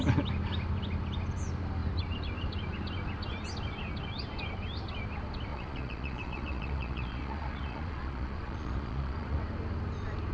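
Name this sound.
bird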